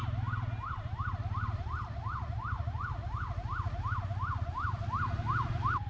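Siren in a rapid yelp, sweeping up and down about three times a second over a steady low rumble. It cuts off about five and a half seconds in, and a single slowly falling tone follows.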